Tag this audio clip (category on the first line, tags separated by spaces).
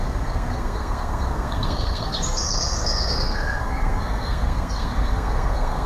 Soundscapes > Nature
meadow field-recording soundscape raspberry-pi phenological-recording nature alice-holt-forest natural-soundscape